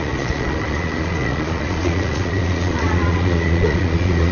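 Steady low rumble of shop background noise, with a thin, steady high whine throughout and faint voices about three seconds in.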